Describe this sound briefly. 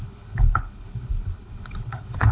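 Rubber spatula stirring thick, mashed-potato-stage hot-process soap in a crock pot: scattered clicks and knocks as it scrapes and taps the pot.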